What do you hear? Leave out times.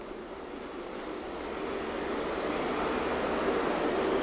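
A train passing close through a station in the rain.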